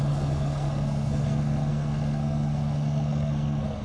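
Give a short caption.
Heavy diesel truck engines running steadily.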